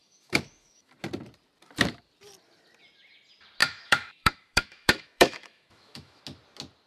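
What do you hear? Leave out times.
Axe blows and knocks on logs: a long series of sharp wooden chops, some in quick runs of several strokes, with two stretches of rough scraping or rasping on wood.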